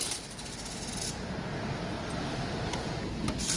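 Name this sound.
coins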